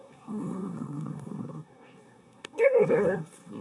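A small dog growling low and rough for about a second and a half: grouchy, not liking being handled. A short voice follows about three seconds in.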